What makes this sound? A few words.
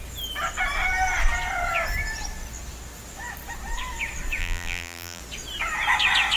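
rooster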